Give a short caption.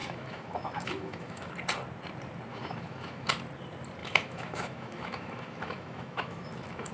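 Close-miked sounds of eating pulao rice and chicken curry by hand: soft wet chewing with scattered sharp lip smacks and clicks.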